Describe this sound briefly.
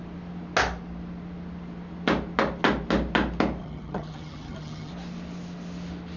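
A teaching board being wiped clean with a duster in repeated rubbing strokes.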